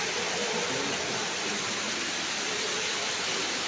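Heavy monsoon rain falling steadily, a dense, even hiss.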